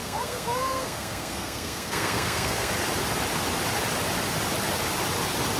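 Waterfall's rushing water, a steady even roar that jumps suddenly louder about two seconds in and then holds.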